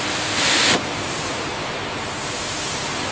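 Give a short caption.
Steady hissing machine noise of a robotic drill spindle working a metal panel under coolant spray.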